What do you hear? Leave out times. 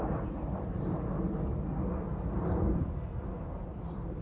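Distant jet engine rumble of a Boeing 737 airliner flying overhead on approach, steady throughout.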